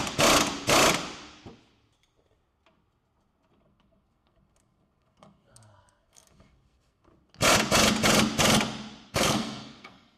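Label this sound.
impact wrench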